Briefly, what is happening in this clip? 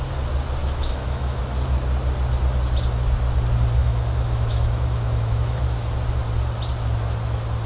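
A high, steady insect buzz.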